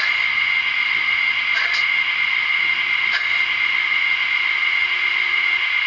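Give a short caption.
A steady, even hiss.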